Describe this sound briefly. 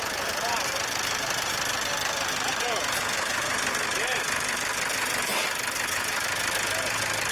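Busy crowd chatter mixed with tractor engines running at idle.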